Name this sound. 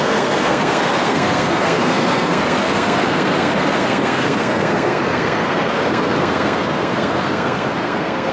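water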